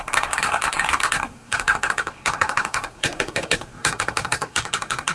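Typing on an Eyooso K620 tenkeyless mechanical keyboard with a siliconed case interior: runs of quick keystrokes in several bursts with short pauses between them.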